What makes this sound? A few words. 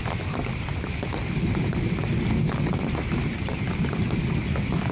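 rain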